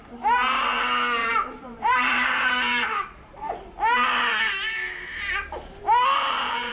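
Young child crying hard: a run of loud wails about a second long each, with a short gasp between, while an IV cannula is being taped into the hand.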